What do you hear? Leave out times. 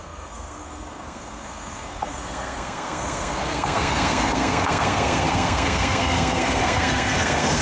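An electric multiple-unit train running past close by on the rails.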